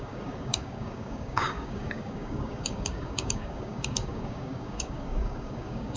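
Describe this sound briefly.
Computer mouse clicking: about ten short, sharp clicks, several in quick pairs.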